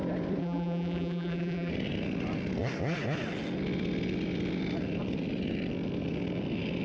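Gas chainsaw idling steadily, given a short rev about two and a half seconds in.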